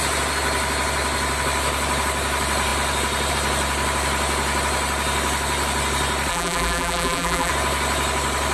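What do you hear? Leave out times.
Large band sawmill running steadily as its blade cuts lengthwise through a trembesi (rain tree) log: a loud, even machine drone with a constant thin whine.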